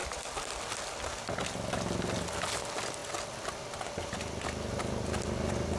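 A pony's hooves striking the arena footing as it moves out around the ring, a quick, uneven run of light thuds and clicks.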